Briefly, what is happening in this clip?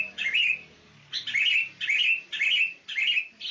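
Sooty-headed bulbul (kutilang) singing energetically in rapid runs of short, bright chirping notes, broken by brief pauses.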